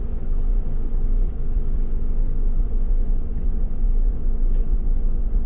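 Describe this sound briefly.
Jeep Wrangler's 3.6-litre V6 running at a low, steady crawl through a deep water crossing.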